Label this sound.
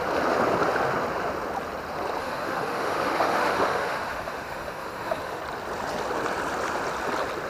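waves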